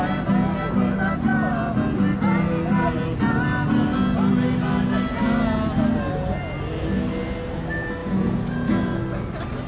young christians singing in front of berlin main station
young people, obviously christians, sitting in front of berlin main station.
recorded nov 16th, 2008.
Berlin, Germany, 29 April 2009